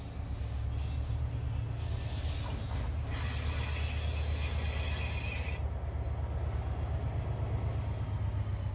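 Irish Rail class 071 diesel locomotive running past close by, its EMD two-stroke V12 engine giving a heavy steady rumble. A loud high-pitched wheel squeal rides over it from just after the start until about five and a half seconds in, then stops sharply while the engine sound carries on.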